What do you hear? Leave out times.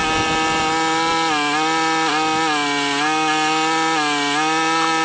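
Sawmill engine running as the blade saws through a pine log.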